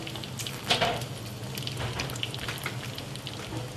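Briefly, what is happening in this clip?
Bacon strips sizzling in their fat on a flat-top grill: a steady crackling hiss of small pops.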